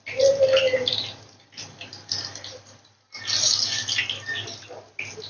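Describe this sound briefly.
Batter-coated paneer pieces sizzling as they deep-fry in hot oil in a frying pan, the sizzle coming in repeated bursts with short silent gaps between them as more pieces are dropped in one by one.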